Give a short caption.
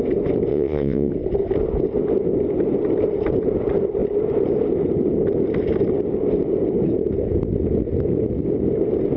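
Downhill mountain bike descending a rough gravel track at speed.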